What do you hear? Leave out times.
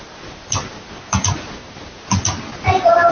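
Computer mouse clicking, faint: about ten sharp clicks at irregular intervals, several in quick pairs.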